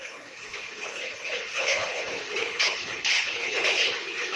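Small brush scrubbing and scraping at a plastic toilet cistern fill valve, with a few sharp plastic clicks. The valve's lock is jammed with dirt, which the plumber gives as the reason the cistern fills slowly.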